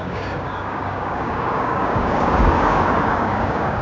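Street ambience: a vehicle passing by, its noise swelling to its loudest around three seconds in, with a low thump near the peak.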